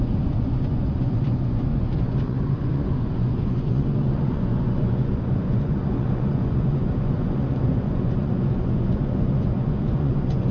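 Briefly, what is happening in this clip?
Steady low rumble of an Airbus A380's cabin in cruise flight: engine and airflow noise, strongest in the low range.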